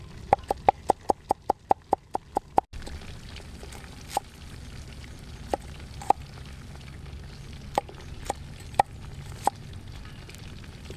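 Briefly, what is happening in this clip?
Cleaver chopping on a wooden chopping block: scattered single chops.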